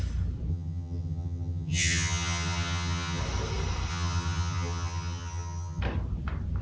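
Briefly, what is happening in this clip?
A person breathing slowly and faintly through the mouth and nose in a diaphragmatic, belly-first breath.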